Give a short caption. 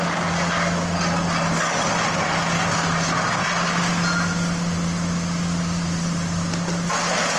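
Hydraulic demolition excavator's diesel engine running steadily under load, under the grinding and crashing of steel framing and debris as its attachment tears into the building.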